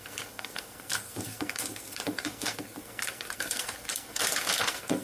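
Plastic zip-top bag crinkling, with a run of irregular small clicks and crackles that grows busiest about three and a half seconds in as the bag is filled with sliced venison and handled.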